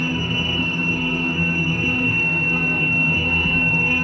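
Steady hum of running machinery with a continuous high-pitched tone over it, unchanging throughout.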